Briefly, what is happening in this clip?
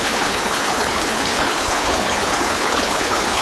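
Shallow stream running over rocks: a faint, steady rush of water that starts a moment in and holds evenly.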